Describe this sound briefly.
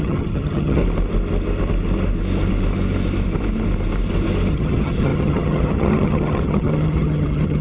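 Briggs & Stratton LO206 single-cylinder four-stroke kart engine running hard at racing speed, heard onboard, its pitch dropping and rising a few times as the kart lifts off and accelerates through corners.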